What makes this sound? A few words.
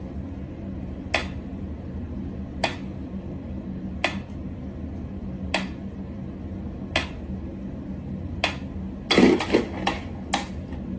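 metronome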